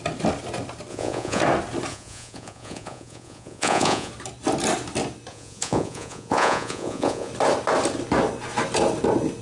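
Retail packaging being handled: a clear plastic insert and a cardboard box crackling, knocking and scraping in irregular clicks and rustles. The loudest snaps come about one and a half seconds in, and again around three and a half and six and a half seconds in.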